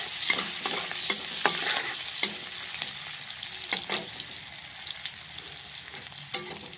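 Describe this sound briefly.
Tadka for dal frying in hot oil in a pan.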